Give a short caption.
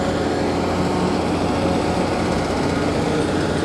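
Steady diesel drone of a tracked mobile crusher and a Cat hydraulic excavator working a rock quarry.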